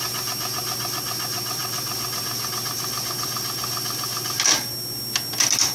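Technics RS-TR232 cassette deck rewinding a tape in its record/play deck: a faint, steady whir of the transport motor and spooling tape. About two-thirds of the way through, a sharp mechanical clunk as the transport stops, followed near the end by a few lighter clicks of its transport keys.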